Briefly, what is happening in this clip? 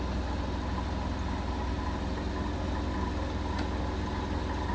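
LPG-fuelled Daewoo G20SC forklift engine idling steadily.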